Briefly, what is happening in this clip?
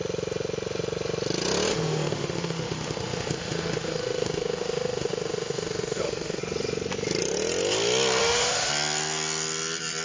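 Honda Z50 mini bike's small single-cylinder four-stroke engine running steadily up close.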